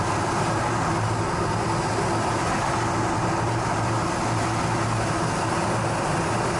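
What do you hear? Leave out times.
Steady, loud rush of freefall airflow buffeting the microphone of a camera flying alongside wingsuit flyers.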